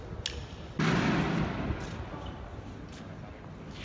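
A single loud bang about a second in, with an echo that dies away over about a second.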